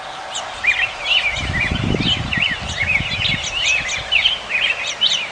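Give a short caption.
A chorus of small songbirds chirping and singing, many short quick chirps overlapping, over a faint steady background hum.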